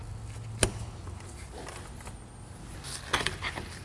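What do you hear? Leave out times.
Hand tools clinking and knocking on a car's front disc brake caliper as it is worked on for new pads.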